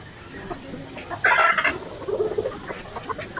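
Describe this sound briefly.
Chickens clucking.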